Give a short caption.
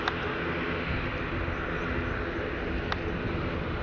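Twin Williams FJ44 turbofan engines of a Cessna Citation CJ3 business jet running steadily at low power as it taxis and turns on the runway.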